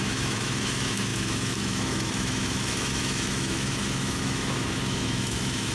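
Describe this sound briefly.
Engine of a Spider remote-controlled slope mower running steadily, an even engine hum that holds the same pitch throughout.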